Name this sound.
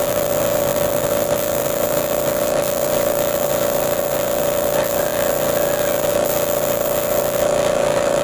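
air compressor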